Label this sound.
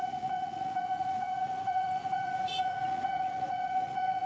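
crossing bell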